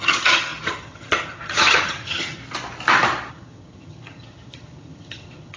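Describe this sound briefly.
Stiff plastic lure packaging crinkling and crackling in quick bursts as the package is pulled open and the soft plastic frog is taken out.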